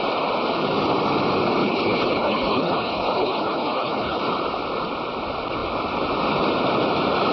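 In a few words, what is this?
surf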